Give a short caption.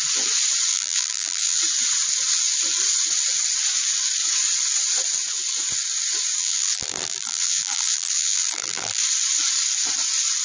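Cut okra sizzling steadily as it fries in hot oil in a non-stick pan. A wooden spatula scrapes and knocks against the pan as it is stirred, with a few louder strokes.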